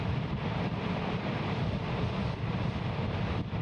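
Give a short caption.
Wind buffeting the microphone over the steady wash of sea waves breaking around the bridge piers.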